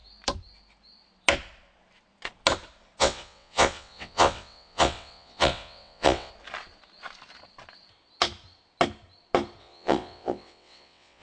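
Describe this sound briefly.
Wooden mallet pounding on the logs of a log bed frame.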